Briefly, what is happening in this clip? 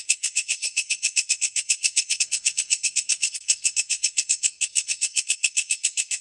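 Walang kecek, a bush cricket (katydid), calling.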